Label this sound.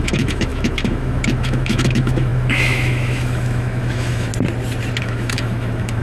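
dash cam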